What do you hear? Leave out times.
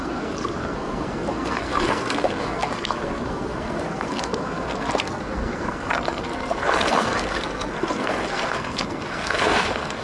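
Someone wading through a shallow, stony river: water swishing and splashing with each step over running water.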